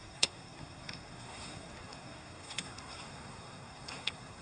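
A few short, sharp clicks and taps from hands handling small electrical wires, plastic wire connectors and a small metal pick tool, the loudest a little under half a second in, over a steady low hiss.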